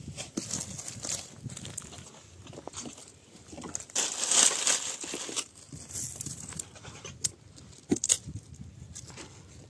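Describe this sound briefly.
Dry twigs and brush being snapped, broken and rustled by hand, with footsteps on stony ground, in a string of sharp cracks and rustles.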